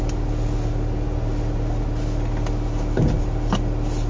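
Steady low hum inside a car cabin, with a few light clicks and one sharper click about three seconds in.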